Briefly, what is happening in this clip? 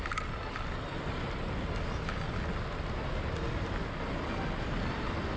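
Wind rushing over the microphone and tyre noise on asphalt as a bicycle coasts downhill at speed, picking up from about 22 to 30 mph.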